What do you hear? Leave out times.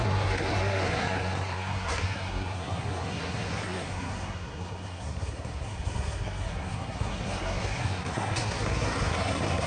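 Tractor engines running steadily.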